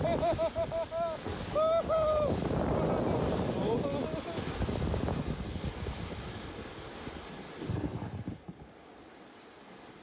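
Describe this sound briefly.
A rider yells and whoops in about four loud bursts while sliding down a snow-tubing run, over the rushing of the tube on the snow and wind on the microphone.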